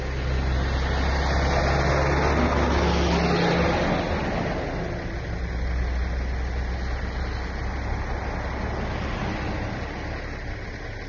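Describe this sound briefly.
Road traffic: motor vehicles passing close by over a low steady engine hum.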